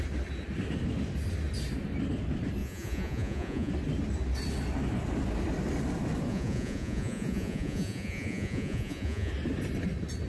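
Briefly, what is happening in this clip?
Freight cars of a Norfolk Southern manifest train rolling past: a steady low rumble of steel wheels on rail, broken by frequent clicks and clanks.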